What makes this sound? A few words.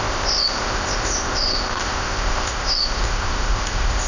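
bird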